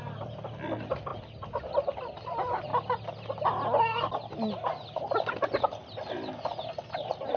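Several free-range chickens clucking, with many short calls overlapping one another throughout.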